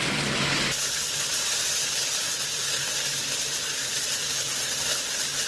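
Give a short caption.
Twin-shaft shredder's cutter discs running and tearing up aluminium kitchen foil: a steady machine hum under a crinkling hiss.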